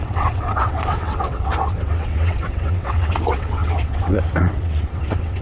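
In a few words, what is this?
voice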